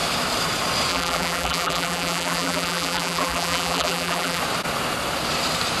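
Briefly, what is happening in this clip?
Steady roadside background noise with a faint, even low engine hum from idling vehicles.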